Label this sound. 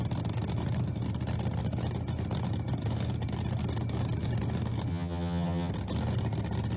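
race car engine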